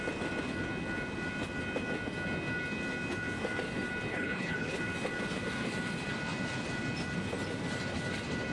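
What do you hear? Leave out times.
Double-stack intermodal well cars rolling past: the steady rumble and clatter of steel wheels on the rails, with a steady high-pitched whine held over it.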